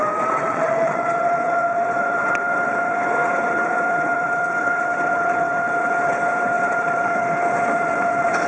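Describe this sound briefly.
Loud, steady rushing of tsunami floodwater surging through streets.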